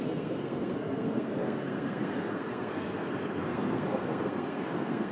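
Pacific surf washing and breaking on a sandy beach, a steady rushing noise with no distinct events.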